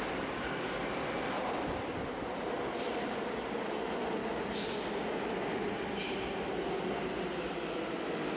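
R143 subway train entering an underground station and running past the platform: a loud, steady rumble with a held hum from the train. Three brief sharp, high noises break through about 2.5, 4.5 and 5.5 seconds in.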